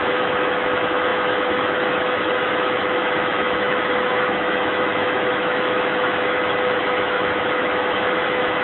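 A steady hum: one constant mid-pitched tone over an even hiss, unchanging.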